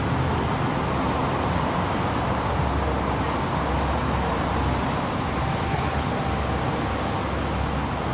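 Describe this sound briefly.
Steady low rumble of distant road traffic, with no single event standing out.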